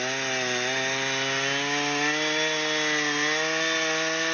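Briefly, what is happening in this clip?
Two-stroke chainsaw running at high revs while cutting wood, its pitch sagging and recovering as the chain loads and frees in the cut.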